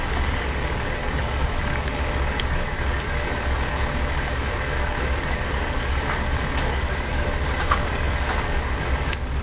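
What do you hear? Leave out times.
X305 diesel railcar running along the line, heard from inside the driver's cab: a steady low engine and running rumble.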